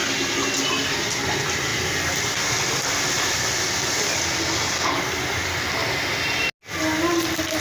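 Sliced onions and green chillies frying in hot oil in a steel karahi, a steady sizzle. The sound drops out for a moment about three-quarters of the way through, and a few sharp clicks of a spatula against the pan come near the end.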